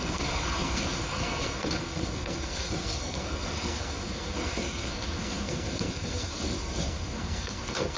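Street-stall gas wok burner running with a steady rush, broken by one sharp metal clank about one and a half seconds in and a quick run of clanks near the end.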